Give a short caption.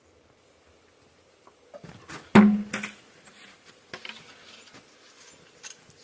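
Mostly quiet.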